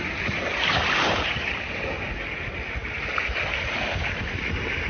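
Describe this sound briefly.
Small waves washing onto a sandy beach.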